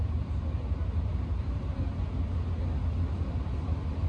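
Cabin noise inside an Alstom NS-93 rubber-tyred metro train running: a steady low rumble and hum with an even hiss above it.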